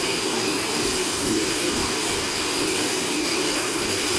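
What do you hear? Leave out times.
Steady night-time outdoor ambience through a wildlife camera's microphone.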